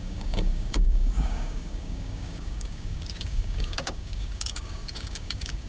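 Small metallic clicks and clinks of an Allen wrench working the set screw of a shift knob on the car's shift lever. The sharpest click comes about half a second in, with a run of lighter clicks a few seconds later.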